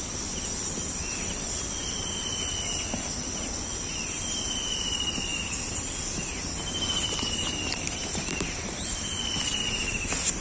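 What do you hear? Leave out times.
Steady high-pitched drone of an insect chorus.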